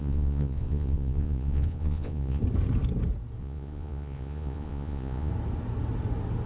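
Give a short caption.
Car interior road noise while driving at speed: a loud, uneven low rumble of engine and tyres on the road.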